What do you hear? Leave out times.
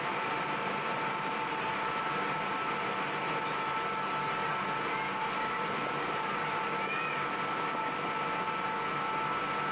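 Steady running noise of a high-speed ferry under way: a constant rush with a high, unchanging whine on top and a lower engine hum, with no change in speed or pitch.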